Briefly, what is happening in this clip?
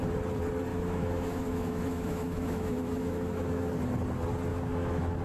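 Speedboat engine running at a constant speed with a steady drone, over a rush of wind and water noise.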